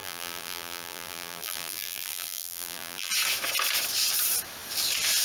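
A creased sheet of origami paper rustling and crinkling in several short spells as it is unfolded and pressed flat on a tabletop.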